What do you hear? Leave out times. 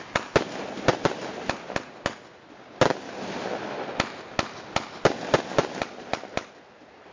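Primed Pyrotechnics 1.3G barrage cakes (Aces High, Snake Eyes, Joker's Wild) firing in quick succession: rapid sharp bangs of shots launching and bursting, with crackle between them.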